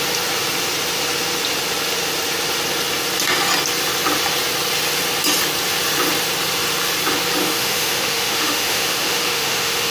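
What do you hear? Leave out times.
Potato French fries deep-frying in hot oil in a kadai, a steady sizzle and bubble as they turn lightly golden, with a steady hum underneath.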